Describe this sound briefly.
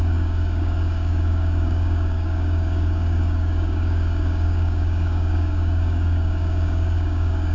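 Piston engine and propeller of a single-engine light aircraft running steadily in cruise flight, heard inside the cabin as an even, deep hum.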